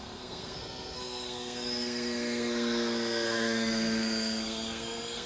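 Electric motor and propeller of a 55-inch Super Decathlon RC model plane making a low pass. The steady hum grows louder to a peak a few seconds in, then fades, dropping slightly in pitch as the plane goes by.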